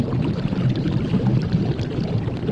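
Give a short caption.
Liquid bubbling and fizzing: a steady watery hiss with many small scattered pops.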